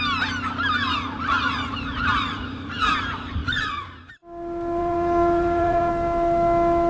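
A flock of birds calling busily, with many quick overlapping cries, cut off abruptly about four seconds in. A long, steady horn blast then fades in and holds on one note.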